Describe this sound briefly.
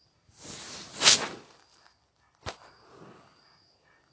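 Handling noise from the recording phone being turned and tapped.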